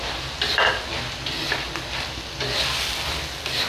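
Spatula stirring and scraping a thick dried Bombay duck (loitta shutki) curry in a metal wok, over a steady sizzle of frying. There are several scraping strokes, the sharpest about a second in. The masala is frying in its own separated oil, the sign that the curry is nearly done.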